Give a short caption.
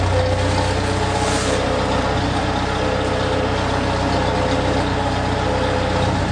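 Diesel engine of a boatyard travel hoist running steadily with a low hum.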